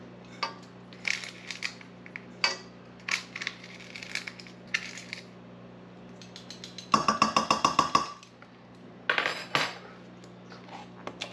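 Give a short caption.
Small metal measuring spoon clinking and scraping as dry yeast is scooped and added to a stainless steel stand-mixer bowl.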